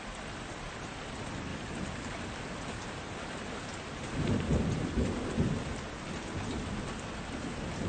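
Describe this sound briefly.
Thunderstorm.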